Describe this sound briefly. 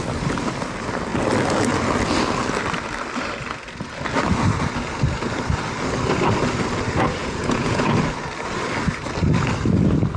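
Mountain bike riding down a rough trail: tyres rolling over dirt and rock.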